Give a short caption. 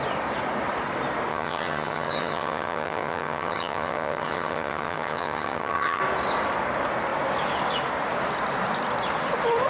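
Small wild birds chirping repeatedly in short, high notes over a steady outdoor hiss, with hens calling now and then.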